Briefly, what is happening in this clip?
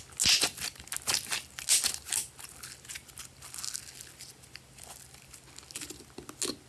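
Slime being handled and pulled out of thin plastic containers: irregular crackling and crinkling in clusters, with quiet gaps.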